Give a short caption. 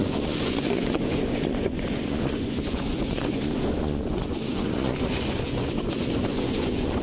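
Polaris Hammerhead GTS 150 go-kart's 150cc engine running steadily at speed while towing a snow kneeboard, with a loud rushing of wind on the microphone over it.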